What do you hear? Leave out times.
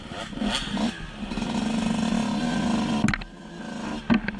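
Off-road dirt bike engines running along a rough trail, heard up close from the rider's own bike, revving up and down a couple of times early in the stretch.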